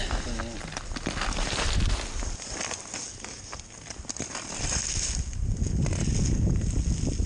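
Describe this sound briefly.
Wind rumbling on the camera microphone, mixed with rustling and handling noises and brief muffled voices.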